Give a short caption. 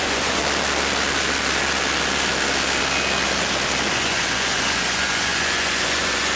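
Ultralight aircraft engine and propeller running steadily in flight, heard from on board under a heavy rush of wind, with a faint high whine that drifts slightly in pitch.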